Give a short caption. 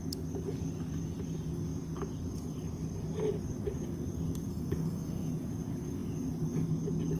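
Late-summer insect chorus: crickets and other insects trilling steadily, one pulsing trill constant and higher buzzes coming and going. Under them runs a steady low drone.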